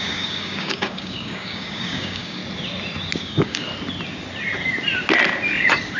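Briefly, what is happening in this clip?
Sharp clicks and metallic clinks as a camping kettle and a gas canister stove are handled, with birds chirping.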